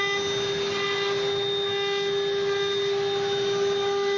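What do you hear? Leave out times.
CNC router running: a steady high-pitched whine with a hiss of machine noise beneath.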